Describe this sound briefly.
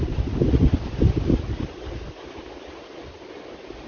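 Wind buffeting the microphone in uneven gusts, with low rumbling that swells and fades.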